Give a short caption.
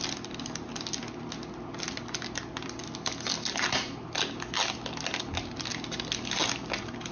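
Foil wrapper of a Pokémon card booster pack crinkling and crackling in quick irregular bursts as it is handled.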